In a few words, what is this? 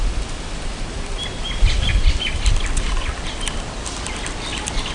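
bird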